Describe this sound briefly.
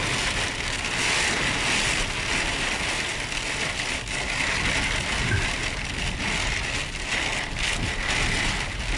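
Hailstones pelting a glass pane in a hail storm.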